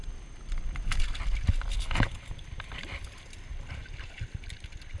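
Sea water sloshing and gurgling among shore rocks, with handling noise and two sharp clicks a little after one and a half seconds in as pliers work a hook out of a small fish.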